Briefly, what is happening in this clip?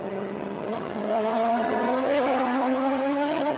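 Grand Prix race car engines running at high revs, several at once, their pitch climbing and dropping through the gears as the cars pass one after another.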